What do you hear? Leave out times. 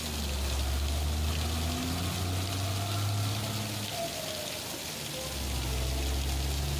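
Heavy rain falling steadily, with the low engine rumble of vehicles passing on the wet street, among them a box truck.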